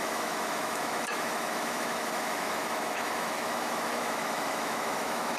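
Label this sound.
hand tools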